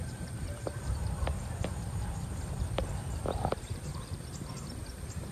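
Small birds chirping over a rice field: short, faint, high chirps, more of them in the second half. Under them is a low rumble of wind on the microphone, with a few sharp clicks.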